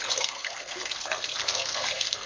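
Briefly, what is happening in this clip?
Water running and splashing steadily as the plastic parts of a table fan are rinsed and washed by hand.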